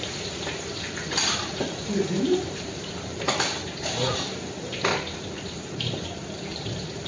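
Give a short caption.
Meat sizzling as it fries in large pans, a steady hissing spatter, with frequent sharp clacks of a metal utensil against the pans.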